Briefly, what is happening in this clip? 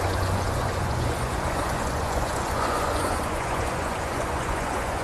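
A river rushing over rocks in shallow rapids: a steady, even rush of water.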